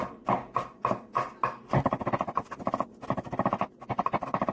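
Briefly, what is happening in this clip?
Chef's knife rapidly chopping and mincing garlic on a wooden cutting board.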